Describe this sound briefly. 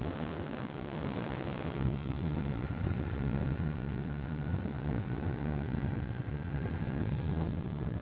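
Wind rushing over the microphone of a motor scooter riding at speed, mixed with the steady hum of its engine and tyres on asphalt.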